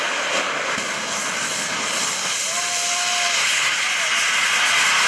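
Jet engine of a jet-powered golf cart running hard as the cart drives by, a loud steady rush that swells slightly near the end.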